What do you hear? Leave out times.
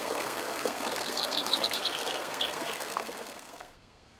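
A shallow river rushing over a gravel riffle, with birds chirping over it in short high bursts.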